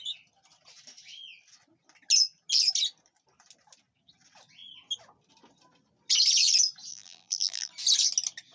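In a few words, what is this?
parrot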